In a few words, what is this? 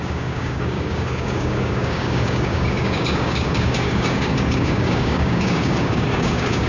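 freight train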